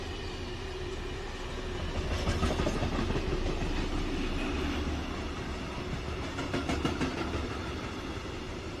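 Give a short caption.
A freight train hauled by a Siemens Vectron electric locomotive passing at speed, with a steady rumble and hum of wheels on rail.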